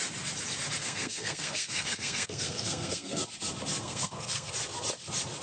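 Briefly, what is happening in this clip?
Stiff-bristled brush scrubbing a wet, soap-foamed rug in fast, short back-and-forth strokes: a quiet, steady bristly scratching.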